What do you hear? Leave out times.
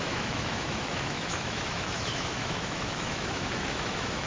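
Soft, steady rain falling, an even hiss that never lets up.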